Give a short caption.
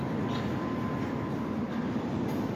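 Freight train of railroad tank cars rolling past at a street crossing: a steady rumble, with a few sharp clicks scattered through it.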